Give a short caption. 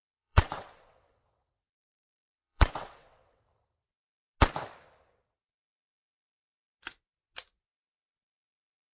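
.38 revolver gunshots.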